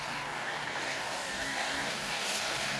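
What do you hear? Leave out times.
Radio-controlled model excavator working in sand: a steady mechanical whirr from its motors and gearing, wavering in pitch as the boom and bucket move.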